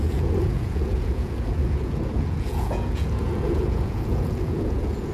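Steady low rumble of wind buffeting the microphone outdoors, with a few faint clicks about two and a half seconds in.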